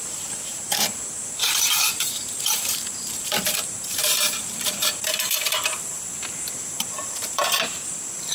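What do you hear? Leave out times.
Metal pots, pans and dishes clinking and knocking as they are set down one at a time on cement shelves.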